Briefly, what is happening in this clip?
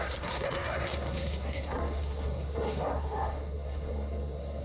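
Dogs at play.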